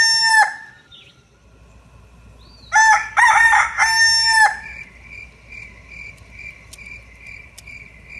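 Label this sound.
rooster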